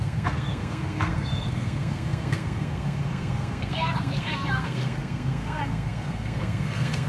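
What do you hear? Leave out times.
Street traffic of motorbikes in a steady low hum throughout.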